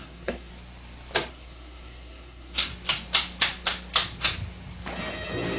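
Switches on a control panel clicking: a few single clicks, then a quick run of about seven clicks at roughly four a second. Steady tones come in near the end.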